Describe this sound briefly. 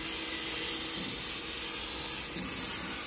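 Steady shipyard work noise during hull repairs.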